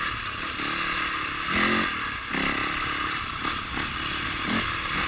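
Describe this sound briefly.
Enduro dirt bike ridden over a rough forest trail.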